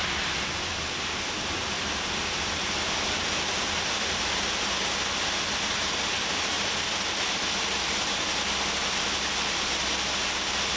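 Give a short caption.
Diesel track maintenance vehicle pulling a wagon of sleepers.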